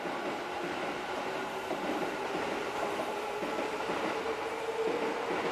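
Kintetsu electric train running past, its wheels clattering over the rail joints and a motor hum rising slightly in pitch; the sound drops off suddenly at the end.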